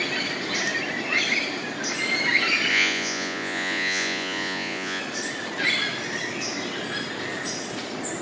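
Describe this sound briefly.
Chorus of rainforest birds: many overlapping chirps, whistles and short calls from several birds at once, over a steady background hiss.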